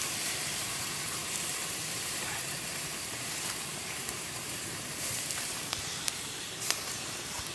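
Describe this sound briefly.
Beef and vegetables sizzling and hissing in a hot cast-iron Dutch oven over a campfire.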